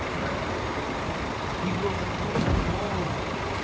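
Diesel engine of a large coach bus running at a standstill, a steady rumble, with people's voices faintly in the middle.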